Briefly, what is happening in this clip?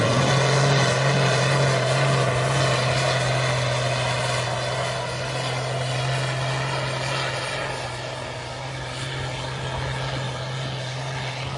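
Diesel tractor engine running flat out under heavy load as it drags a tractor-pull sled, a loud, steady, deep drone that slowly fades as the tractor pulls away.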